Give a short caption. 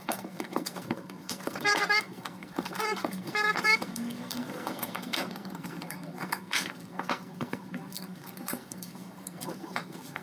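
Metal screwdrivers clicking and scraping against an electric scooter wheel as the old rubber tire is pried off the rim, in many short irregular clicks and knocks. Brief high voice-like sounds come and go between them.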